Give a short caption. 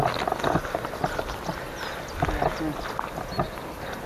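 Footsteps in flip-flops on a grassy, stony bank.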